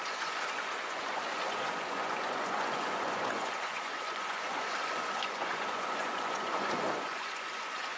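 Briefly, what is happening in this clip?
River water washing against the shore and wind on the microphone, rising and falling in irregular swells, with a thin steady high-pitched whine running underneath.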